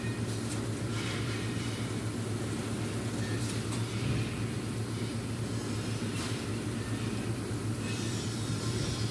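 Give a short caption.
Submerged arc welding equipment running: a steady low electrical hum with a rushing noise over it. Patches of high crackle and a few sharp clicks come and go through it.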